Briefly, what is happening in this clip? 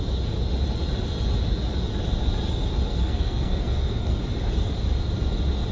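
A steady low rumble with a constant high-pitched whine above it, an engine-like drone.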